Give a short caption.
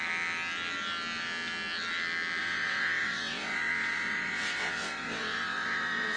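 Small cordless hair clipper buzzing steadily while trimming short hair around the ear, its hum growing louder and quieter as the blade is worked along the hairline.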